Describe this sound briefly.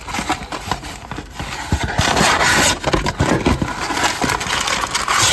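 A cardboard trading-card box being handled and its foil packs pulled out: rubbing, scraping and rustling of cardboard and wrappers.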